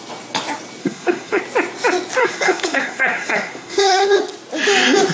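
A baby about one year old laughing: a quick run of short, falling giggles, about four to five a second, then a couple of longer drawn-out laughs near the end.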